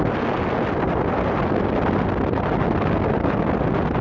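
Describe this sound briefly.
Steady rush of wind buffeting the microphone and road noise from a car driving at speed.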